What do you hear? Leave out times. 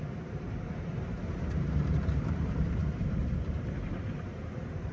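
Tunnel car wash heard from inside the car's cabin: a steady rush of spraying water and wash equipment working over the windshield and body as it is covered in foam, swelling louder a few times.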